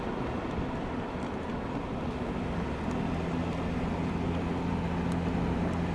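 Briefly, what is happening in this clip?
A car being driven, heard from inside: steady road and engine noise.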